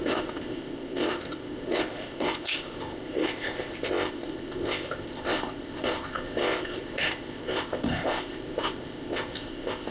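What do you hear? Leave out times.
Metal spoon and fork clinking and scraping against a glass bowl of rice and curry in many short, irregular clicks, with eating and chewing sounds between them. A faint steady hum runs underneath.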